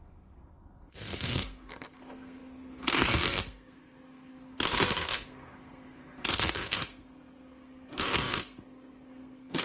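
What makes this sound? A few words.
welder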